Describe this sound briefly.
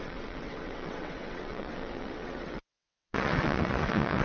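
Heavy rain pouring down in a steady hiss.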